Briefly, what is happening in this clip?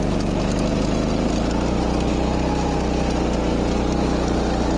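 Wing mower's small petrol engine running steadily at high speed while cutting grass.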